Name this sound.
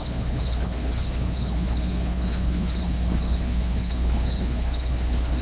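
cricket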